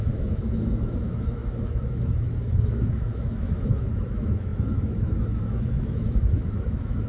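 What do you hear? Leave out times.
A steady low rumble.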